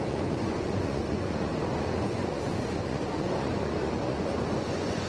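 Pyongyang Metro train pulling in alongside the underground platform: a steady, loud rumble of the carriages rolling on the rails.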